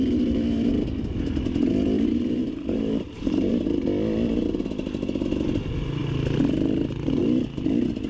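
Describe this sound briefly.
Two-stroke 2017 KTM 300 EXC enduro motorcycle heard from the rider's seat, its engine revving up and down continuously as it rides over rough trail, with occasional clatter.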